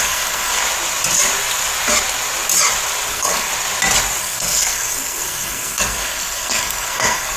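Oyster mushrooms and chicken sizzling steadily in a coated wok while a metal slotted spatula stirs them, scraping and knocking against the pan in irregular strokes about once a second, the loudest near the end.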